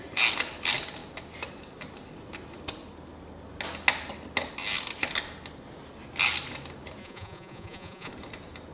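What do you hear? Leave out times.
Hand wrench working the rear axle carrier bolts of a Yamaha YFZ450R.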